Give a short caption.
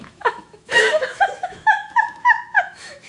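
A person laughing in long runs of quick, pitched bursts, with brief pauses for breath.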